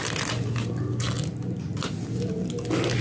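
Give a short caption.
Crinkly foil-lined plastic snack wrapper crackling irregularly as it is handled.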